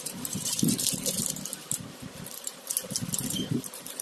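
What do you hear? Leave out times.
Plastic wrapping crinkling and rustling as a shrink-wrapped pack of small paint bottles and a plastic packet of dotting tools are handled, with irregular light clicks and soft knocks.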